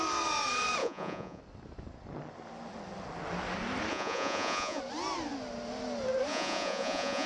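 A QAV210 racing quadcopter's DYS 2205 brushless motors on 5-inch props whining. The pitch holds high, drops away sharply about half a second in as the throttle is cut, then climbs back and wavers up and down with the throttle.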